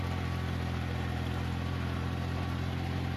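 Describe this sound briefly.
Diesel engine of a xe cày farm truck running steadily, a constant low drone with no change in engine speed.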